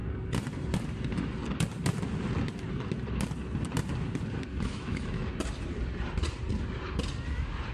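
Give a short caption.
Fireworks display: a dense, continuous barrage of aerial shell bursts going off in rapid succession.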